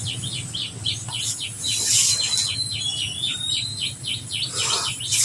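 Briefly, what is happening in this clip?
Birds chirping in quick, steady succession, faint and high.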